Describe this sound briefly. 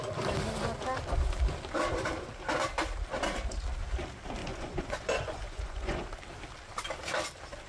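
Irregular knocks and clinks of hard objects being handled.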